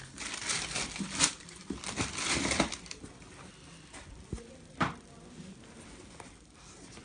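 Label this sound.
tissue paper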